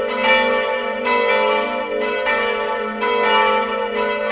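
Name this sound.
church bell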